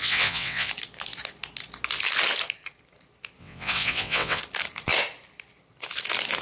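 Foil wrapper of a Pokémon trading card booster pack crinkling as it is torn open and the cards are pulled out, with a louder rustle about two seconds in. A single sharp knock about four and a half seconds in.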